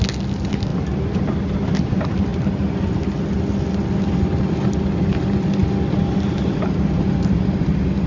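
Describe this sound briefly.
Kobelco ED160 Blade Runner excavator running steadily as it works, its dozer blade pushing soil and roots.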